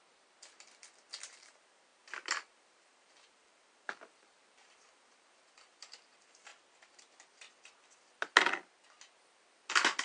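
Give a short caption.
Small makeup items and containers being picked up and set down in clear plastic organizer bins: irregular clicks, taps and short rustles.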